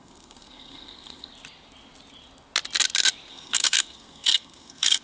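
Hand pepper mill being twisted over the pot: a run of short dry grinding rasps, five or so twists about half a second apart, starting about two and a half seconds in.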